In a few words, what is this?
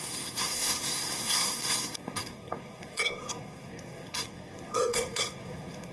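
plastic bag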